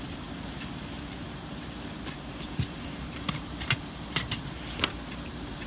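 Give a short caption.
Steady low rumble of background noise.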